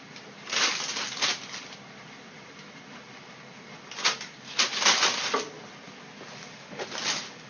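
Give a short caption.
Thin plastic shopping bag crinkling and rustling in irregular bursts as a kitten wriggles and plays inside it.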